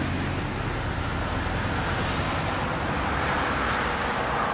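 Steady engine hum and tyre-on-road noise of a car driving in traffic, heard from inside the cabin through a dashboard camera's microphone.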